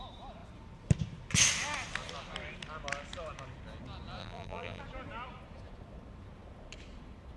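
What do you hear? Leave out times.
A short referee's whistle blast, the signal to take the kick.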